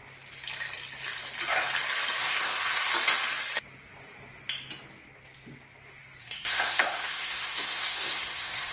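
Peanuts, dals and curry leaves sizzling in hot oil in a stainless steel pot, with stirring. The sizzle cuts off suddenly about three and a half seconds in and comes back about three seconds later.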